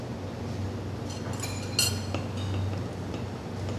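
Metal lever-press citrus juicer clinking against the glass tumbler it sits on as the pressing is finished, a short cluster of ringing clinks about halfway through, the sharpest near the middle.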